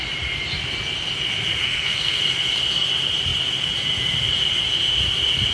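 A steady, high-pitched chorus of insects.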